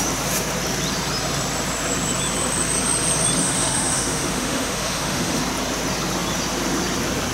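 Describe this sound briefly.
Steady rush of a small forest stream.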